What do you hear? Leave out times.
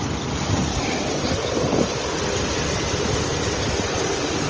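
Wind buffeting the phone's microphone in a steady rumble.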